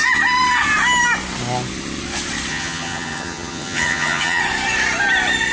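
Gamefowl roosters crowing. One crow lasts about a second and a half at the start, and a fainter, longer crow begins about four seconds in.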